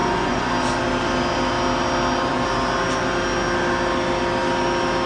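Steady machinery drone with several fixed tones, the background hum of a machine-shop floor, with two faint clicks, about a second in and about three seconds in.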